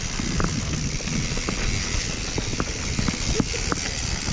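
Mountain bike rattling and clattering as it descends a rough dirt trail: many short sharp knocks over a constant low rumble.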